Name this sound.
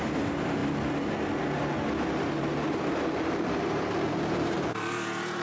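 race truck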